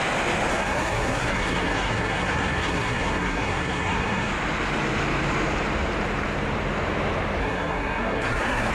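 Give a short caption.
Road traffic running by over a steady low rumble.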